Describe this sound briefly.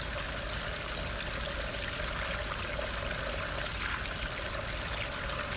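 Small woodland stream trickling steadily, with a faint steady high whine and a series of faint, evenly spaced high peeps.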